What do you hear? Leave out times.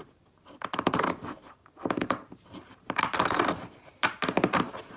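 Stack of clay poker chips being shuffled by hand on a table.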